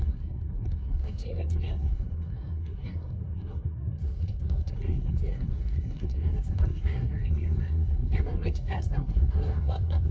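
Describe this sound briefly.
Steady low road and engine rumble inside a moving car's cabin.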